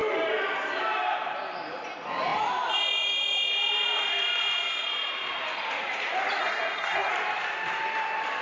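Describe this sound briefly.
Basketball game on a hardwood gym floor: the ball dribbling, short high sneaker squeaks and players' and spectators' voices echoing in the hall.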